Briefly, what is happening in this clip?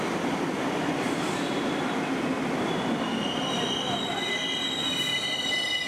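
A NYC Subway 1 train of R62A cars pulls into the station and rolls past, with a steady heavy rumble from its wheels and running gear.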